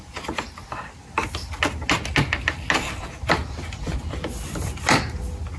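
An interior panel tool working the plastic push clips along the top of a Jeep Wrangler JK's grille: scattered small clicks and scrapes, with one sharper click about four and a half seconds in.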